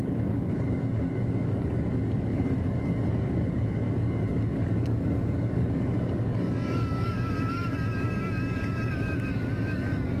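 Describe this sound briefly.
Boeing 737-800's CFM56-7B engines heard from inside the cabin over the wing during the takeoff roll: a steady rumble that grows louder as the plane gathers speed.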